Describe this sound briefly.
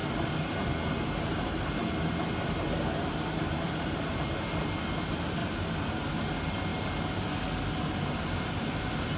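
Four-colour flexographic paper printing press running steadily, a mechanical drone with a low hum and a faint high whine.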